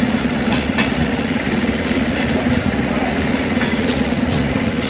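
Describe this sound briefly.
ER9M electric multiple unit pulling away from the platform and receding, with a steady hum throughout and a few faint clicks.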